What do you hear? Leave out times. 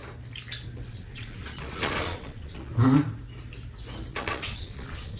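Close mouth sounds of eating a shrimp burger: chewing and lip smacks.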